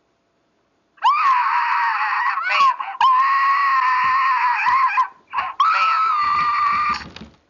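Loud, high-pitched screaming in three long held screams. The first begins about a second in and the last breaks off shortly before the end.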